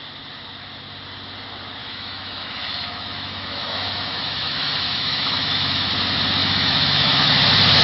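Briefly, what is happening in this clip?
A Taiwan Railways Chu-Kuang express, hauled by a diesel-electric locomotive, passing through a station without stopping. The engine grows louder as it approaches.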